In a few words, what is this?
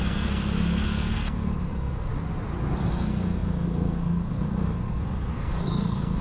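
go-kart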